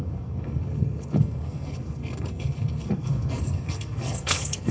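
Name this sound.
car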